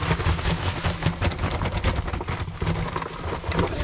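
Loose granular mineral pouring from a sack into a tyre feeder: a dense, crackly hiss of grains falling and landing. A steady low hum runs underneath.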